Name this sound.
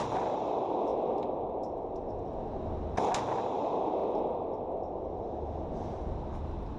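pistol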